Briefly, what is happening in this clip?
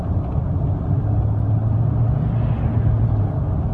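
Steady engine hum and tyre noise on the road, heard inside the cabin of a moving car.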